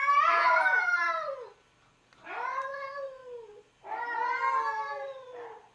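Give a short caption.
Cats yowling in a stand-off: five long, drawn-out caterwauls that rise and fall in pitch, with short pauses between them.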